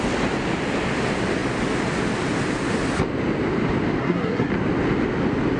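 Steady rush of a fast-flowing river over rapids. About three seconds in, the hiss drops away sharply, leaving a deeper rumble of water.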